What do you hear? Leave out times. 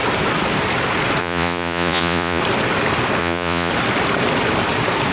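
Steady rush of running water, with a few faint sharp clicks over it.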